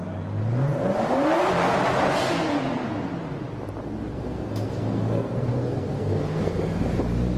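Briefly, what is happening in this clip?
Modified Japanese performance cars accelerating hard through a concrete tunnel, exhausts loud.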